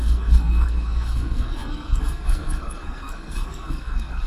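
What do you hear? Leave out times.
Steady low background rumble with scattered faint clicks.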